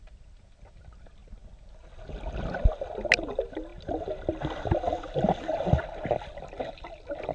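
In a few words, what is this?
water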